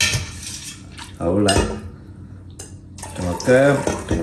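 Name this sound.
kitchen utensil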